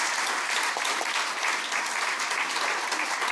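A roomful of people applauding: dense, steady clapping throughout.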